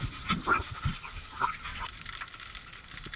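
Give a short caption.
Camera audio in an underwater housing: muffled, irregular knocks, scrapes and water movement as the diver moves through kelp, over a faint steady hum.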